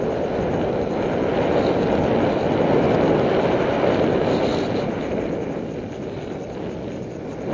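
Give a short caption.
Wind noise on a ContourHD action camera's microphone, which is covered with plastic film tape to damp it, on a road bike moving at speed.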